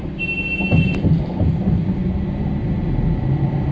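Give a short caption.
Low, steady rumble inside a trolleybus cabin.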